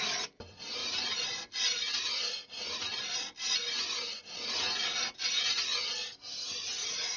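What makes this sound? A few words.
abrasive rubbing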